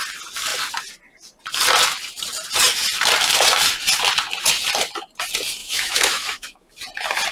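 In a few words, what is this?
paper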